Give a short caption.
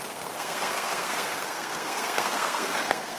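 Steady rushing hiss of skis sliding over snow, swelling and easing gently.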